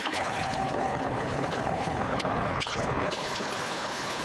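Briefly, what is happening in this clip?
Steady mechanical running noise, engine-like, with a faint steady whine, from the foundry machinery around a cupola furnace as molten iron is tapped into a ladle.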